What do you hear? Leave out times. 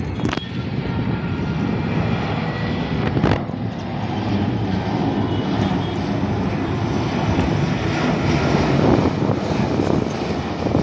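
Twin-turboprop engines of an ATR 72-500 airliner droning steadily on landing approach.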